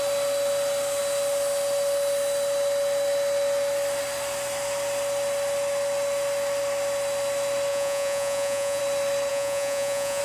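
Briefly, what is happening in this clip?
HVLP paint spray gun running while spraying Plasti Dip.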